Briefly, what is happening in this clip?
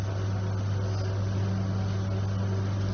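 ER9P AC electric train heard from inside the passenger car while moving: a loud, steady low electrical hum from its traction equipment, with fainter higher tones over a rolling rumble.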